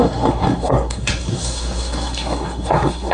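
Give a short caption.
Irregular light clicks, taps and rubbing of dumpling making: wooden chopsticks knocking and scraping filling from a stainless steel bowl as wrappers are filled and folded by hand, over a low steady hum.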